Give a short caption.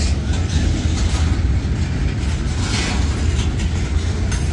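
Freight cars of a manifest train rolling past: a steady low rumble of steel wheels on rail, with scattered clicks and clacks as the wheels cross rail joints.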